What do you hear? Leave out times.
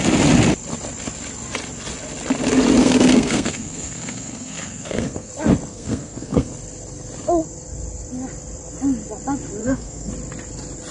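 Dry corn cobs tipped from a wicker basket into a woven plastic sack.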